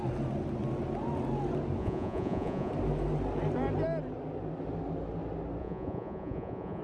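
A field of NASCAR stock cars' V8 engines running at speed around the track, a dense steady roar, with crowd members yelling and whooping over it. A little over halfway through, the sound drops suddenly in level and turns duller.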